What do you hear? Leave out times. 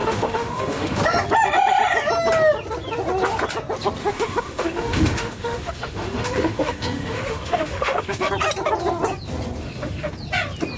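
Chickens clucking in a pen.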